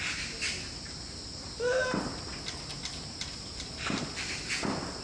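Monkey giving one short rising-and-falling call about two seconds in, over a steady high hiss, with two faint knocks near the end.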